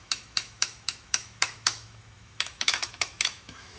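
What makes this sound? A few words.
ratchet wrench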